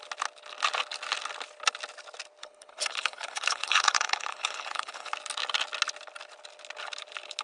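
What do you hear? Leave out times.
Upholstery fabric rustling and crinkling as hands lay it over a spray-glued door trim panel and smooth it down, with many small crackles and ticks.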